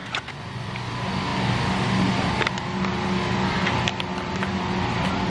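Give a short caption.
Steady low hum and rumble of a busy warehouse store's aisles.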